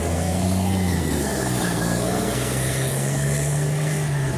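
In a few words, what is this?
bus engine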